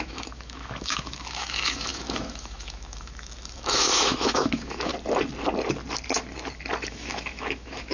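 Close-miked biting and chewing of a crisp, pan-browned dumpling: sharp crunches and wet mouth clicks, with a longer, louder crunch about four seconds in.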